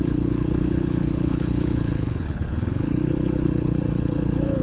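Motorcycle engine running steadily while riding, heard from the rider's own bike; the sound briefly drops about halfway through, then picks up again.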